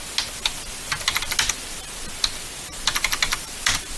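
Computer keyboard typing: scattered single keystrokes, then a quick run of several keys near the end.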